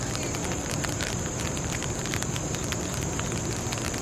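Open-air ballfield ambience between pitches: a steady low hiss with a thin constant high-pitched tone and faint scattered crackles, and no distinct event.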